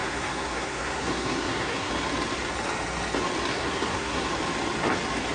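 iRobot Roomba 690 robot vacuum running steadily, its vacuum fan and brush and drive motors whirring as it strains to tow a toddler in a ride-on toy, a load too heavy for it to pull. A short knock comes near the end.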